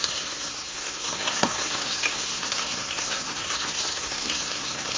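Breadfruit slices frying in hot oil in a stainless steel pan: a steady sizzle dotted with many small crackling pops, the slices cooked through to well done.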